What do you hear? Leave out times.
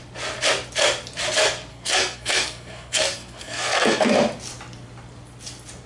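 Crispy fried onions shaken from their canister and pattering onto a casserole in a glass baking dish: dry, irregular rattling.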